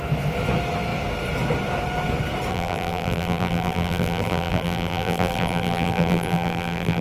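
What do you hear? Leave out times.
Kawasaki Nippon Sharyo C751B metro train heard from inside the car as it accelerates: traction motor whine in several tones rising slowly in pitch over a steady wheel-and-rail rumble. The rumble is broken by scattered knocks from wheels worn flat.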